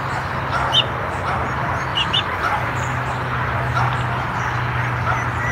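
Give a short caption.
Westie puppies giving occasional faint yips and whimpers.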